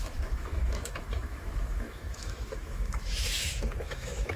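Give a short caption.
Small scattered clicks and taps of a plastic pry tool and fingers working at the edge of a car's side-mirror glass and plastic housing, over a steady low rumble.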